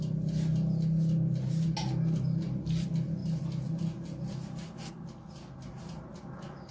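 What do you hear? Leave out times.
Pastry brush swept repeatedly over rolled dough, spreading beaten egg wash in soft, quick scratchy strokes.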